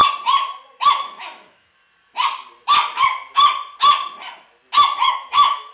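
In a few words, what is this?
dog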